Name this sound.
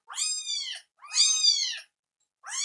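kitten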